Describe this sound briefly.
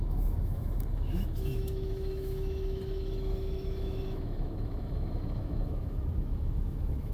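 Steady road and engine rumble inside a moving car's cabin.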